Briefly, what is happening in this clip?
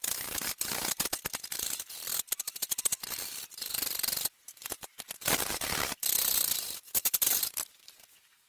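Hand file rasping across a steel cutlass guard clamped in a bench vise.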